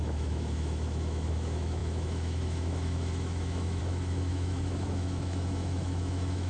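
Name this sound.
motorcycle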